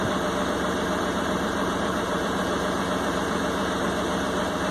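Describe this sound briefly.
Heavy diesel engine running steadily: an even low drone with no change in pitch or load.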